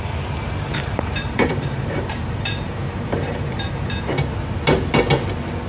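Beaten egg cooking in a frying pan over a gas flame, a steady low hiss. Sharp metallic clinks break in about half a second in and twice more late on.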